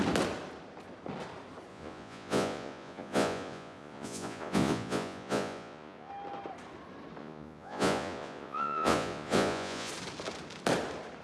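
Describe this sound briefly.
Fireworks going off in quick succession.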